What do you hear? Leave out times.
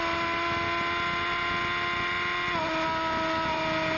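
Honda 1000 cc inline-four superbike engine at full race pace, heard onboard with wind noise.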